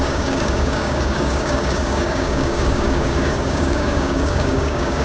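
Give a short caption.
A pot of tomato sauce simmering on a gas hob: steady bubbling with a low rumble underneath.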